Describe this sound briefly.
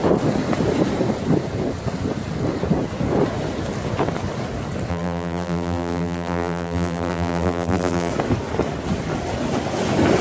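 Wind buffeting the microphone over choppy lake water lapping and washing against shoreline rocks, with a few brief splashes and slow swells in loudness.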